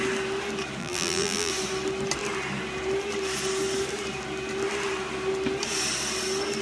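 Steady, heavy breathing through a full-face respirator mask, a short hiss about every two seconds, over a constant wavering machine hum.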